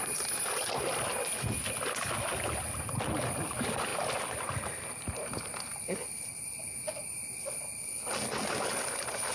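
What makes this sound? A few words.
fishing net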